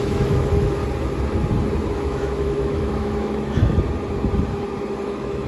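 Two coupled Chiltern Railways Class 168 diesel multiple units pulling away under power. Their diesel engines give a noisy, steady drone that slowly fades as the train moves off.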